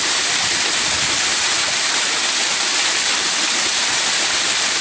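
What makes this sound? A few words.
fountain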